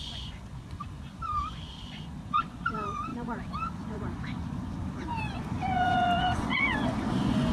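A small dog whining and squeaking in short high rising and falling notes throughout, with one longer held whine a little past halfway. A low rumble grows louder in the second half.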